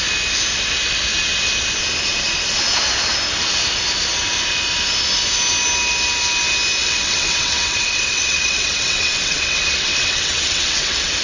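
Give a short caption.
Steady roar of a freight train's tank cars rolling past, steel wheels on rail, with thin high-pitched squeals that come and go.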